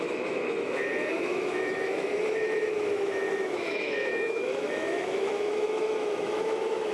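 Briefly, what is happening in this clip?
Scale RC construction machines working, a wheel loader loading an articulated dump truck. Their motor sounds rise and fall in pitch several times over a steady mechanical hum.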